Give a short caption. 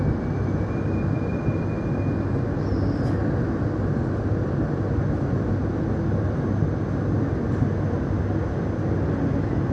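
Hong Kong Light Rail Phase III light rail vehicle running along the track with a steady rumble of wheels and motors.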